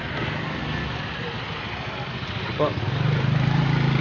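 A motor vehicle engine's steady low hum, getting louder in the last second.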